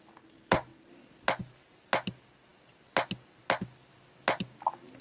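Computer clicking: a series of eight or nine sharp single clicks, irregularly spaced about half a second to a second apart.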